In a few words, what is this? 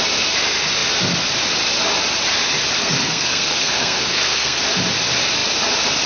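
steam winding engine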